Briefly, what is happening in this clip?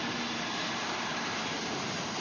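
Boeing 757 jet engines spooling up.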